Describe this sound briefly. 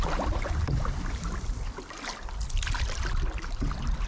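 Canoe paddle strokes in lake water: repeated, irregular splashes and swishes as the blade dips and pulls, over a steady low rumble of wind on the microphone.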